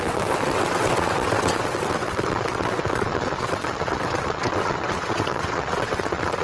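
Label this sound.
rain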